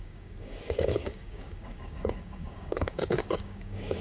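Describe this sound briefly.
Handling noise close to the microphone: irregular sharp clicks and short scrapes as the phone is moved against skin.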